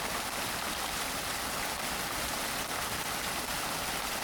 Mountshannon, Co. Limerick, Ireland - Thunderstorm
intense thunderstorm with rain, wind, lightening and thunder.